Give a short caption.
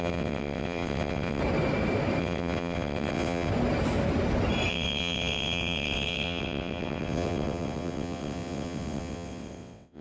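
A Moscow Metro 81-760/761 'Oka' train running into the platform and braking to a stop, its rumble and a falling whine dying down.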